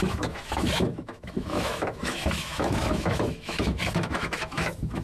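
A thick red battery cable, made of 1-gauge welding cable, being pulled hand over hand out of a car body, its rubber jacket dragging and rubbing against panels and carpet with irregular scrapes and knocks.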